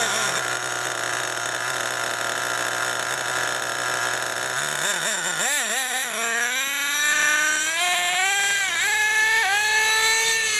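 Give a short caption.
Radio-controlled model car's motor: a steady hum made of several even tones.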